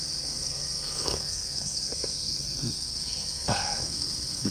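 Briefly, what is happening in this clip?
A steady, high-pitched insect chorus trilling without a break.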